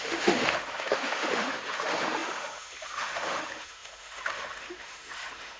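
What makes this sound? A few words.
river water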